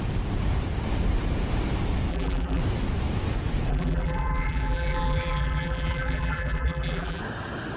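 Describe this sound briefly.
Loud, steady rushing of floodwater.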